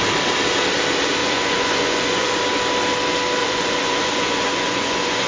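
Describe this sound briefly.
Tracked tree harvester running, its diesel engine and hydraulics working steadily as the boom and felling head move.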